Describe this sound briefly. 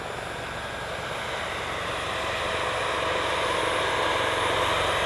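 Turbine engine and main rotor of a giant radio-controlled Bell 206 JetRanger model helicopter (3.3 m rotor), running with a steady high turbine whine over the rush of the blades.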